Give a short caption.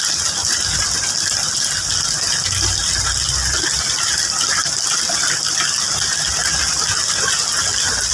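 Steady rain pattering on tree and banana leaves: a dense, even hiss of drops with many fine ticks and a few sharper, louder drips here and there.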